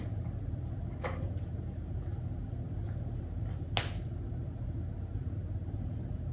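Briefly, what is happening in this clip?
Steady low room hum.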